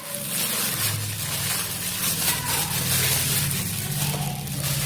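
Plastic-gloved hand massaging marinade into raw chicken leg quarters: crinkling plastic and wet rubbing with many small crackles, over a faint steady low hum.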